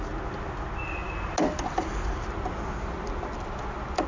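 Two sharp clicks about two and a half seconds apart, the first the louder, as snap ring pliers work a snap ring on the lawn mower's hydrostatic transmission shaft.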